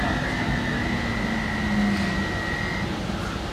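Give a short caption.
Driverless Copenhagen Metro train (AnsaldoBreda) running on its track, heard from inside the front car: a steady rumble of wheels on rail under electric motor whine.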